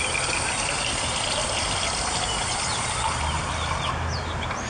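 Water from a garden hose spray nozzle running into a glass jar of bleach, filling it, then shut off about four seconds in.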